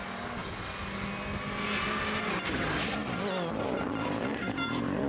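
Rally car engine revving hard as the car slides through a corner and passes close, its pitch climbing and dropping with the gear changes. A hiss of tyre and gravel noise comes about one and a half seconds in, and a few sharp crackles near the end.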